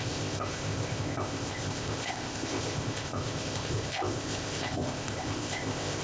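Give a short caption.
Chopped onion and green chillies sizzling in oil in a pot, a wooden spatula stirring and scraping with frequent light taps against the pot.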